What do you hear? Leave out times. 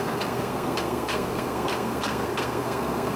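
Whiteboard marker writing on the board.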